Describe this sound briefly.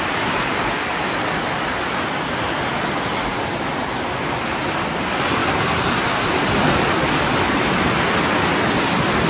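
Sea surf washing on the shore.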